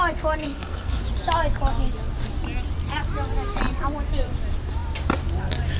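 Distant voices of players and spectators calling out in short bursts across a baseball field, with a few sharp knocks.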